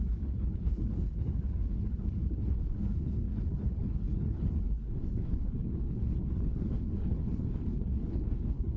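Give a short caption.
Inside the cabin of a Boeing 737 during takeoff: a loud, steady, deep roar of the jet engines and rushing airflow, heard from a window seat.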